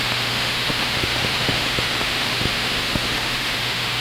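Steady hiss and low hum of an old film soundtrack, with faint scattered crackles.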